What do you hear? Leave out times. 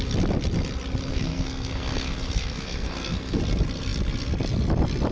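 Piston engines and propellers of an Auster AOP6 and a Taylorcraft Plus D flying past together overhead, a steady drone.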